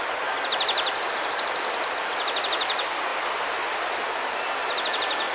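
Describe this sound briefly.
Small songbirds calling.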